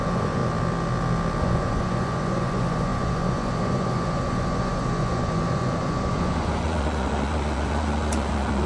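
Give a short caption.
Outdoor air-conditioner condensing units running one after another.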